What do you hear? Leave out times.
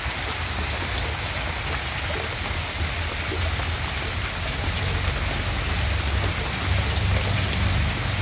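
Steady rain falling on garden foliage, with scattered individual drop ticks over a low rumble.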